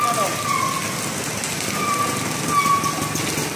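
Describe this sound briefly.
Indistinct voices of people talking in the background over a steady noise.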